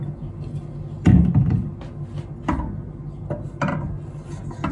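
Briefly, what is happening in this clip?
A wooden spoon knocking and scraping against a stainless steel pot, a scatter of sharp knocks among quieter clatter.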